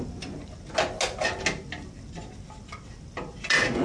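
Light clicks and taps of a Ubiquiti airFiber 24HD radio's plastic housing being handled and tilted, scattered through the first half, with one louder knock near the end.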